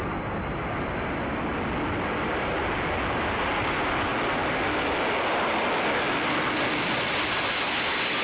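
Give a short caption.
KC-135R Stratotanker jet engines at takeoff power: loud, steady engine noise with a high whine that slides down in pitch as the jet passes and climbs away.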